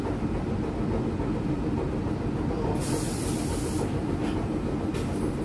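1944 PCC streetcar running on its rails, heard from inside the car: a steady low rumble, with a brief hiss about three seconds in.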